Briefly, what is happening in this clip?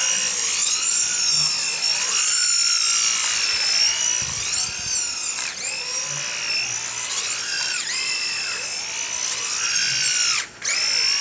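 Tamiya Grasshopper 1/10 RC buggy's brushed 540 electric motor and gears whining, the pitch rising and falling again and again as the throttle is worked, with a few sharp ticks.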